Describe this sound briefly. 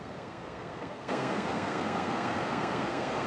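Waterfall: water rushing steadily over a weir and a rocky ledge.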